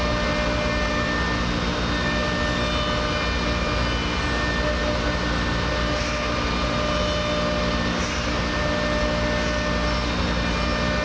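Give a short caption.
Thermwood M-90 five-axis CNC router spindle cutting MDF: a steady mechanical noise with a constant multi-pitched whine from the spindle and cutter.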